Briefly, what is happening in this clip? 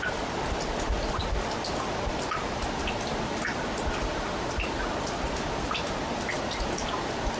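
Irregular light drips and ticks of water over a faint steady background.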